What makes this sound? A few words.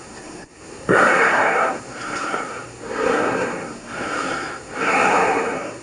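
breathing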